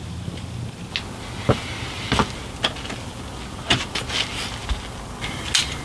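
A few soft clicks and knocks spread over several seconds, then one sharp, loud click near the end as a door handle and latch are worked.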